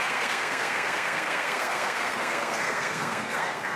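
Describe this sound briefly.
Audience applauding in a large hall, starting suddenly and holding steady.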